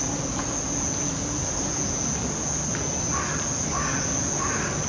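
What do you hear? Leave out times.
Steady high-pitched insect drone.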